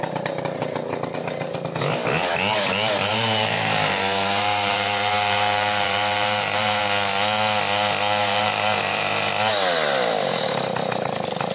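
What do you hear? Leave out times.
Stihl Contra Lightning chainsaw's single-cylinder two-stroke engine idling unevenly.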